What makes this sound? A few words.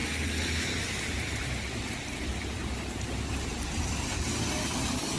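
car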